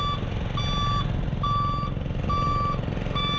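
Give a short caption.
Dump truck's engine running steadily.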